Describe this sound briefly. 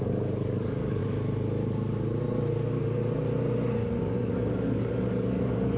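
Motorcycle engine running steadily while riding.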